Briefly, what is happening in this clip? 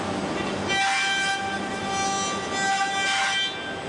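Industrial robot cell running for cutting and finishing a plastic car dashboard, with a steady machine hum.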